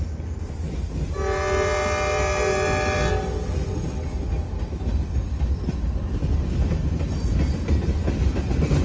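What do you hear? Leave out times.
Freight train passing close by.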